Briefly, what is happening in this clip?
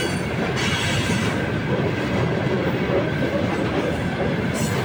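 Freight train of railway tank cars rolling past close by: a steady, loud noise of steel wheels running on the rails, with brief high wheel screeches now and then.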